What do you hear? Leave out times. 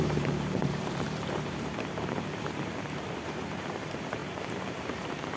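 Steady rain falling on a wet road and leaves.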